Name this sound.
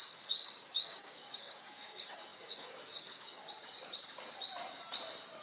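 animal chirp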